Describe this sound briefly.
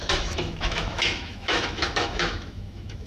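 Corsair CX430 power supply cables and connectors being handled and routed inside a steel PC case: irregular clicks, knocks and scrapes of plastic connectors and sheathed wires against the metal.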